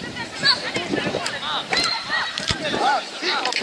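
Several children's voices calling and shouting over one another across a football pitch, with a few sharp knocks among them.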